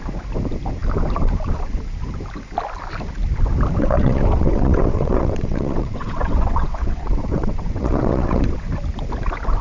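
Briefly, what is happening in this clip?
Double-bladed kayak paddle dipping and pulling through the water in repeated strokes, with wind buffeting the microphone as a low rumble.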